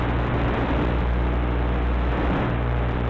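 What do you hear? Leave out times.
Radio-controlled model plane's motor and propeller running steadily in flight, with wind rush, heard loud through the plane's onboard camera microphone.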